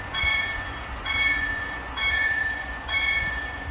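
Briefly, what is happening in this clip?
Level crossing warning bell ringing with an even, rapid ding over a low rumble.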